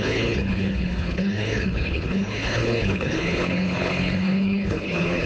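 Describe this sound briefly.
Ford Focus rallycross Supercar engine, a turbocharged four-cylinder, heard from inside the cabin while driven hard on track: the revs climb and drop again and again through the gear changes.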